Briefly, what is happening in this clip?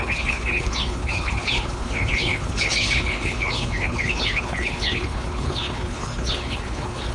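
Small birds chirping all through.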